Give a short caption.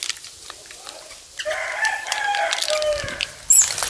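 A macaque crinkling a plastic snack wrapper, making sharp crackles on and off.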